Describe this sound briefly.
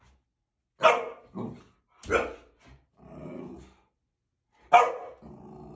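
Young boxer dog barking at its own reflection in a mirror: short, sharp barks, often in quick pairs or threes.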